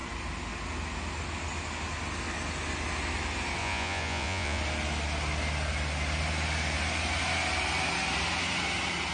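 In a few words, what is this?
truck engine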